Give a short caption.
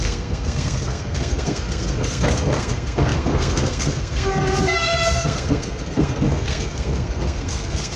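Running noise of a moving train heard from on board: a steady rumble of wheels on the rails that grows slowly louder.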